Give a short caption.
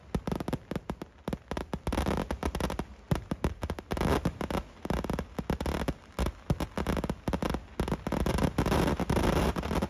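Massed fireworks barrage fired from the ground.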